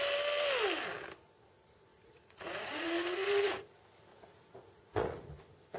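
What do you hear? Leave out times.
Cordless drill drilling out a pin in a diecast model crane's lattice boom section. It runs in two bursts.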